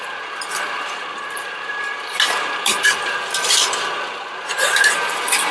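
Shine SJV-107-A vertical slow masticating juicer running with a steady hum while leafy greens are pressed down its feed chute. A few sharp plastic knocks and clatters come from about halfway through, as the pusher works in the chute and is lifted out.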